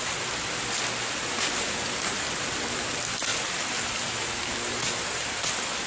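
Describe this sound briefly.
Steady rain pattering through a forest canopy, heard as an even hiss.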